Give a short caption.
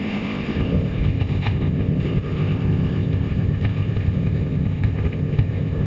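Bomber-class dirt track race car's engine, heard from inside the cockpit, running steadily with slow rises and dips in pitch.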